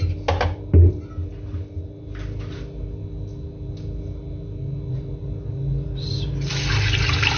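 A couple of hard knocks about half a second in, then water pouring for about two seconds near the end, the water for boiling the mutton stock. A faint steady hum runs underneath.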